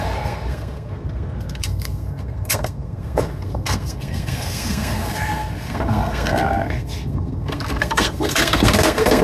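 Objects being handled and moved about on a workbench: scattered light clicks and knocks, then a loud burst of rubbing and scraping near the end, over a steady low hum.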